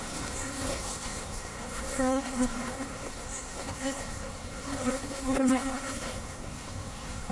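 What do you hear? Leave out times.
Honeybees buzzing around opened wooden hive boxes, a steady hum, with a few sharp knocks as the hive parts are handled.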